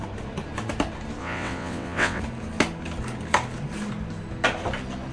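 Cardboard packaging being handled: Yu-Gi-Oh Generation Force Special Edition boxes sliding and knocking against each other as they are pulled from their display box, with light scrapes and a handful of sharper clicks and knocks spread through.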